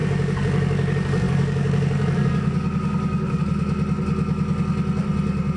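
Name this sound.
car engine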